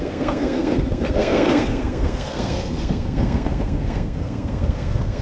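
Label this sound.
snowboard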